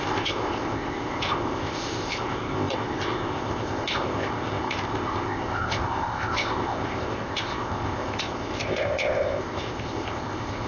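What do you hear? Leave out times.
Vegetable and pork stir-fry sizzling steadily in a large aluminium wok, with repeated sharp clanks and scrapes as two metal spatulas toss it against the pan.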